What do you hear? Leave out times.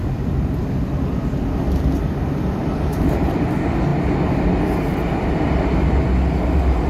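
Metro train running between stations, heard inside the passenger car: a steady rumble and rail noise.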